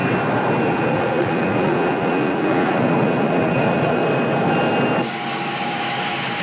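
B-52 bomber's jet engines running steadily in flight, a dense drone with a thin high whine. About two-thirds of the way through, the sound cuts to a quieter, hissier drone.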